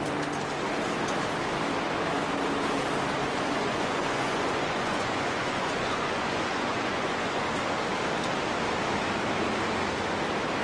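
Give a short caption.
Steady rushing noise of surf breaking along a beach.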